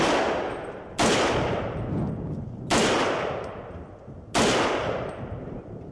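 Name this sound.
gunshot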